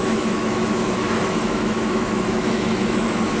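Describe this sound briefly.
Steady hum of a CNC lathe running, with several steady low tones, while no cut is being made.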